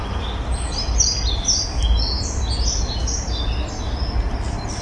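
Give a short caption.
Several songbirds singing at once, short chirps and trills overlapping throughout, over a low steady rumble.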